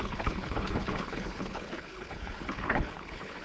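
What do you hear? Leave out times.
Mountain bike descending a rocky dirt trail: tyres crunching over loose stones while the bike rattles and clatters over bumps, with many short knocks over a steady low rumble.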